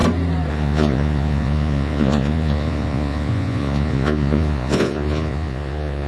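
Hitachi crawler excavator's diesel engine running steadily under the operator's control, its note shifting slightly as the hydraulics work the bucket. Sharp knocks come every second or so, the loudest about four and a half seconds in.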